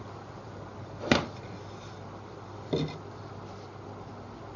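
Steel ball-peen hammer head handled on a steel workbench: three knocks, the first the loudest and the second with a short metallic ring, over a steady low hum.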